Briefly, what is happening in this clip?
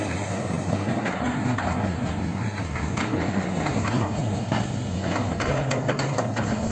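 Mobile crusher and excavator running steadily with a heavy low hum, as concrete and rubble clatter into the hopper and are crushed.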